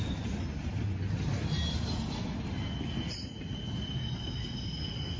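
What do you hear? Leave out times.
Norfolk Southern freight train's cars rolling past: a steady heavy rumble of steel wheels on rail, with thin high wheel squeals now and then.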